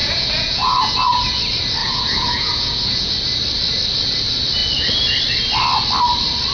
Hualong Ln., Yuchi Township南投縣 - Bird calls and Cicadas cry
Bird calls and Cicadas cry, Frog sounds
Zoom H2n MS+XY
Nantou County, Yuchi Township, 華龍巷43號